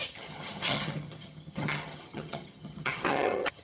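Hydraulic floor jack being pumped by its long handle to raise the vehicle: a few scraping, creaking strokes about a second apart, the loudest near the end and ending in a sharp click.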